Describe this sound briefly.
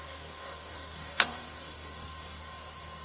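Excavator's diesel engine running steadily, a low hum under a steady whine.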